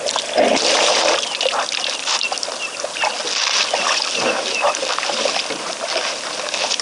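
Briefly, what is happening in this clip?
African elephants drinking at a waterhole: water splashing, pouring and dribbling in bursts as they draw it up and spill it with their trunks.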